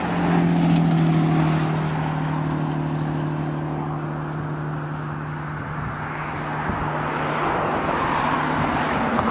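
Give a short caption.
Jet engines of a Southwest Boeing 737 landing: a loud rushing roar with a high whine that falls in pitch as it passes low overhead.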